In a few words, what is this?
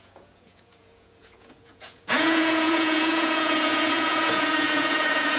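electric hoist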